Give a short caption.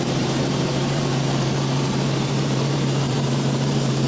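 Aircraft engine drone heard from inside the cabin: a steady, unchanging low hum with a wash of engine and air noise over it.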